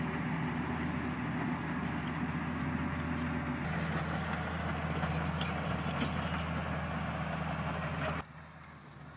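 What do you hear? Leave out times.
Diesel engines of Hamm 311D single-drum vibratory rollers running steadily under load as they compact the road subgrade, the nearer machine a padfoot roller.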